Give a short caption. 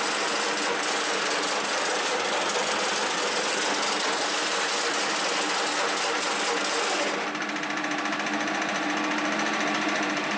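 1K62 screw-cutting lathe running, a steady machine hum with a constant gear whine.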